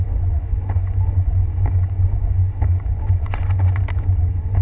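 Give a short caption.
Steady low rumble of a car driving on a wet road, heard from inside the cabin.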